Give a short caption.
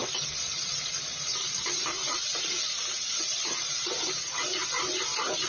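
Chopped onions sizzling in hot oil in a pressure cooker, a steady hiss.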